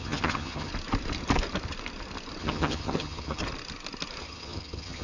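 Mountain bike riding downhill on a dirt singletrack: tyres rolling over loose soil under a steady rumble, with irregular clicks, knocks and rattles from the bike over bumps.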